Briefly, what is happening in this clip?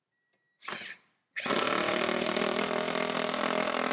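Cordless drill driving a 5/16-inch lag bolt through a steel bracket into the wooden wall.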